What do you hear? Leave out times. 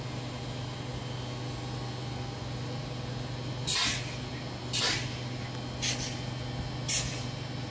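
Stationary Regio 2N electric train humming steadily while standing at the platform.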